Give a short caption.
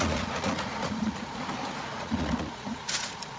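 Rear-loader garbage truck running with a steady whine while its cart tipper lifts and dumps wheeled trash carts into the hopper, with repeated bangs and clatters of plastic carts and lids against the truck.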